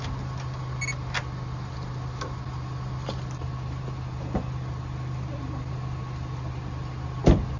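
A steady low mechanical hum with a few light ticks, then a single loud clunk of the car door latch as its handle is pulled, near the end; the hum stops just after it.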